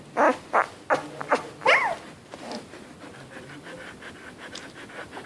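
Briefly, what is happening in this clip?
One-week-old Siberian Husky puppy whimpering and squeaking in its sleep.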